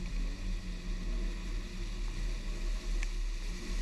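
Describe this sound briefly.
Jeep Wrangler's engine running hard and revving as the Jeep churns through a deep mud hole, its front tyre flinging mud, with a few sharp knocks along the way. The Jeep bogs down in mud deep enough to swallow 33-inch tyres.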